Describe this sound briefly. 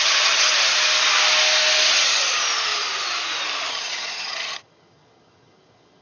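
Angle grinder with a cut-off disc running at full speed, cutting the porch swing's hanging chain to length, with a steady high whine.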